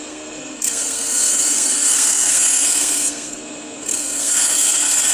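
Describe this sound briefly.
Power tool cutting wood: a motor runs steadily under rough cutting noise.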